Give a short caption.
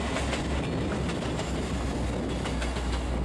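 SNCF X 2100 diesel railcars passing.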